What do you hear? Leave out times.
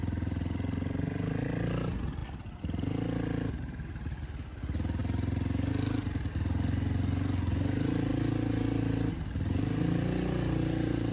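Motorcycle engine running under way on a rough road, its note dropping away briefly several times as the throttle is eased and picking up again.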